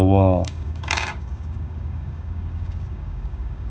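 A brief plastic click and rustle about a second in, as a Stabilo highlighter is uncapped and handled over the paper, followed by a low steady hum.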